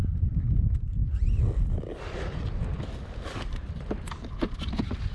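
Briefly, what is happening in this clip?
2019 KTM 450 dirt bike's single-cylinder four-stroke engine running at a steady pace, heard from a helmet-mounted camera.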